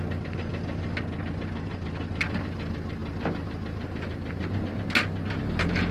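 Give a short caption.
1950 Land Rover Series 1's four-cylinder petrol engine running at low revs as the vehicle crawls over a rough rocky track.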